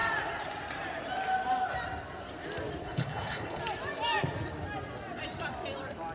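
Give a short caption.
Volleyball hits and bounces on a hardwood gym floor amid the voices of players and spectators, echoing in a large gym.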